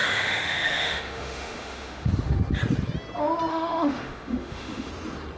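A woman in labour breathing in gas and air through a mouthpiece, the demand valve hissing for about a second, then a few low bumps and a short moan through a strong contraction.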